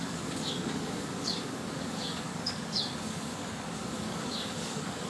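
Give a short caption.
Swarm of honey bees buzzing steadily around a hive.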